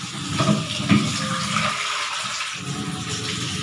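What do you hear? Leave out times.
A few knocks as ground chili is tipped from a plastic bowl into a wok.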